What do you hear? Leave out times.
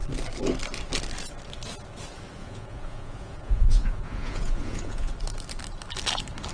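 A baseball card pack wrapper being torn open and crinkled, in two spells of rustling and tearing with a short lull between them.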